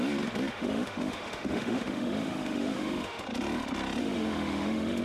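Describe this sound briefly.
Dirt bike engine running under load on a trail ride, its revs rising and falling continually with the throttle.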